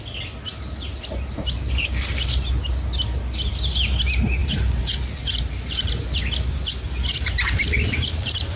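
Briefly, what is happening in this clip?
Red-whiskered bulbul nestlings begging in the nest: a fast, steady series of short, high chirps, over a low rumble.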